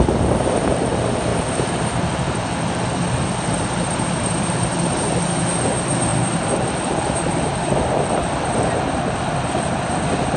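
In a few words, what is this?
excavator engine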